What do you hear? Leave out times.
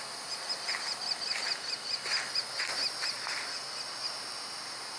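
A steady, high-pitched chorus of insects at dusk.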